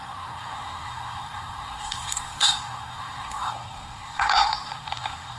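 Raw baby carrot being bitten and chewed, giving a few sharp crisp crunches: one about halfway through and a quick cluster of cracks a little later, over faint steady hiss.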